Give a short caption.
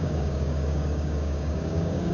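Cabin sound of a New Flyer D35LFR transit bus under way: its Cummins ISL diesel engine and Allison transmission run with a steady low rumble mixed with road and tyre noise.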